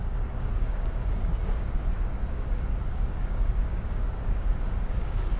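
Steady low rumble of background noise with no distinct events.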